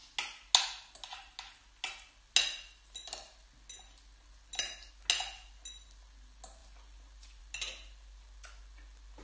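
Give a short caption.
Metal fork and spoon clinking against a glass bowl while scooping rice porridge.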